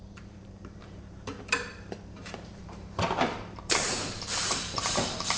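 Light handling clicks as an air chuck is fitted to the tubeless mountain-bike tyre's valve. About two-thirds of the way in, air starts hissing into the tyre in quick repeated bursts, each with a high falling whistle, as the tyre is reinflated.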